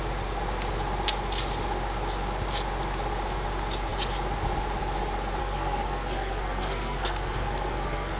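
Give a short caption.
Kitten purring with a steady low rumble, with scattered light clicks and rustles throughout.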